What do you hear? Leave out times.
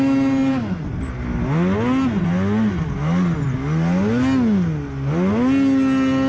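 Snowmobile engine revving up and down over and over while the sled is ridden through deep snow between trees.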